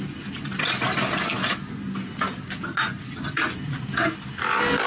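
Steel parts clinking and scraping against each other and the bench vise as they are handled and fitted: a run of light metal knocks and scrapes, the loudest about five seconds in.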